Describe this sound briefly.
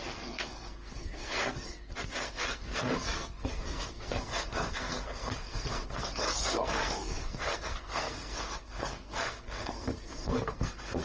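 Hands rolling yeast dough into strands on a floured wooden board: soft, repeated rubbing and brushing of palms and dough against the wood, with a few light thumps.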